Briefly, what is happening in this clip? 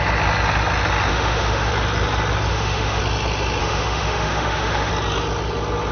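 Diesel engine of an earthmoving machine running steadily.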